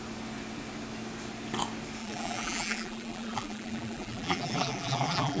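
A large house cat making breathy snorting huffs over a treat of deli ham: a short huff about one and a half seconds in, a longer one just after, and a cluster of huffs near the end.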